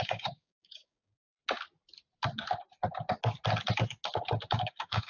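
Typing on a computer keyboard, entering an email address: a quick run of keystrokes, a pause of about a second and a half, then a steady run of keystrokes at about five a second.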